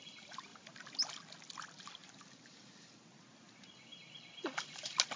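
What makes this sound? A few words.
fish splashing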